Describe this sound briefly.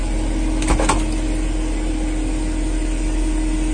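Steady hum of a fishing boat's engine and hydraulic line-hauling machinery.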